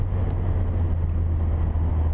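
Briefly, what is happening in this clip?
Onboard sound of a car lapping a race circuit: the engine runs steadily at speed under loud wind rush on the microphone.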